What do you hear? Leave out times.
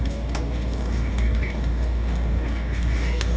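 Cats chewing and eating tilapia, small wet clicks and smacks scattered throughout, over a steady low hum.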